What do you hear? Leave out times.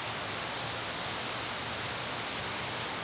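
Steady, high-pitched chorus of autumn night insects, crickets, over a soft background hiss.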